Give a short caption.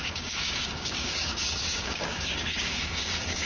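Sheets of cardstock being handled and stacked together in the hands, rustling and rubbing with many small scrapes and ticks.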